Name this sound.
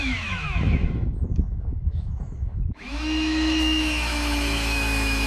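miter saw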